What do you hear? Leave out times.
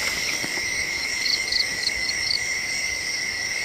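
Insect chorus: a steady high buzzing drone.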